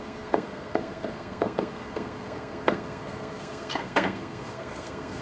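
Dry-erase marker on a whiteboard: a run of short squeaks and scrapes as words are written, with a pair of higher squeaks about three and a half seconds in, over a steady low room hum.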